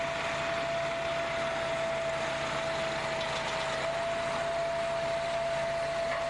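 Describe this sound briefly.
Vehicle engine running at a steady speed: a constant whine over an even hiss.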